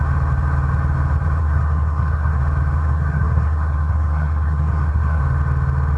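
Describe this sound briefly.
Light aircraft's piston engine droning steadily, heard from inside the cockpit under the canopy, with a deep even hum and no change in pitch.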